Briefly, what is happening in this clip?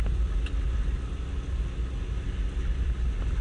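Inside the cabin of a Toyota Land Cruiser 120 rally car driving on a dirt track: a steady, loud low rumble of engine and tyres.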